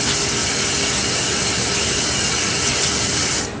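A steady hiss that dips out briefly just before the end.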